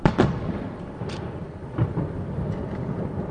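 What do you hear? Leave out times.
Aerial firework shells going off.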